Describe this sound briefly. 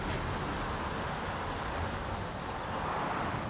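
Street traffic noise.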